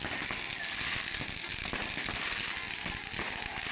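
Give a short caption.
Firecrackers going off in many sharp, irregular bangs over the steady noise and voices of a crowd of football fans setting off flares.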